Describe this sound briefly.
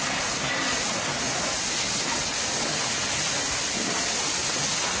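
Dubbed recording of a steam locomotive. First a steady hiss with a few faint quick chuffs.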